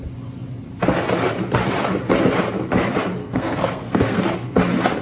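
Upturned clear plastic bowls sliding and scraping across a wooden tabletop as they are shuffled, a quick irregular run of scrapes and light knocks starting about half a second in. A steady low hum sits underneath.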